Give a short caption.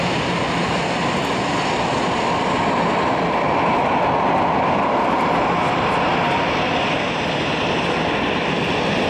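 Steady, loud aircraft noise on an airport apron, a continuous jet-type roar with no distinct events.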